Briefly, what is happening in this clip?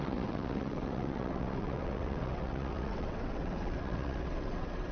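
Tour helicopter running on the pad.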